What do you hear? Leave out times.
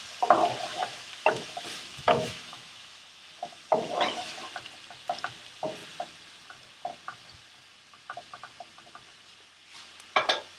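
Wooden spoon scraping and knocking in a non-stick pan as chopped onions are stirred in hot oil, over a faint sizzle.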